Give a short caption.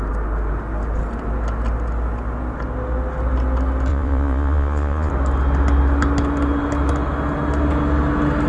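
Steady road traffic noise from passing cars, a low rumble.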